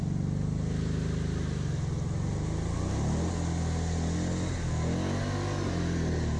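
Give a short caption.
Quad bike (ATV) engine running under load as it is driven through deep ruts.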